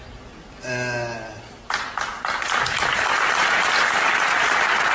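Applause from a group: scattered claps start about two seconds in and quickly swell into steady, dense clapping.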